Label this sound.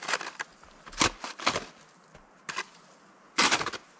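breaking branches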